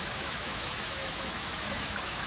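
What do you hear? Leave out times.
Steady rush of running water.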